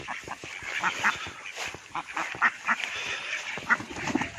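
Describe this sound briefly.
A flock of domestic ducks quacking, many short calls in quick, overlapping succession.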